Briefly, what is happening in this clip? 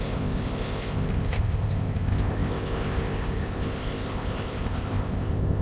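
Polaris RZR side-by-side's engine running under throttle while driving over sand dunes, its note rising and falling, heard from inside the open cab.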